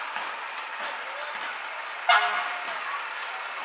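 Fire truck horn giving one short, loud toot a little over two seconds in, over a steady background of crowd chatter.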